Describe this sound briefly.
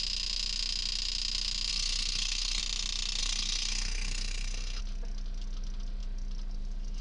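Power-assisted engraving handpiece running as its graver cuts into a coin.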